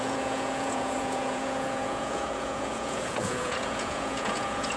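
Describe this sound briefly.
Jarcrac Dual tracked forwarder running steadily while its hydraulic loader works.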